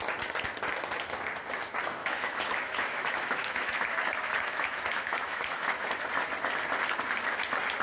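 A group of people applauding, many hands clapping in a dense, steady patter that grows a little fuller about two seconds in.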